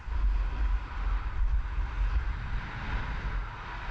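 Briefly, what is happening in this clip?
Wind buffeting a body-worn action camera's microphone during a fast downhill run, with a steady scraping hiss of edges sliding over packed snow.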